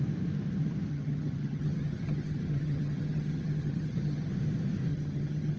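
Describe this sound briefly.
Airliner cabin noise in flight: a steady low drone of engines and airflow heard from inside the cabin, with no change throughout.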